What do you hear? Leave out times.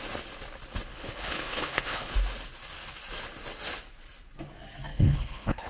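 Plastic bag and plastic food packaging crinkling and rustling as they are handled and opened, in irregular bursts with tearing and scraping sounds.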